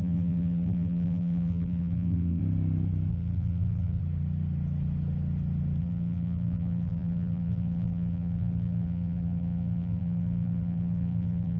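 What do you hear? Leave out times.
Yamaha MT-07's parallel-twin engine running steadily under way.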